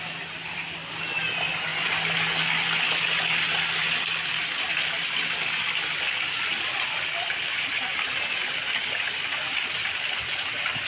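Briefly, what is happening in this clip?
Water pouring steadily from an artificial rock waterfall and splashing into a pool, with a low steady hum beneath.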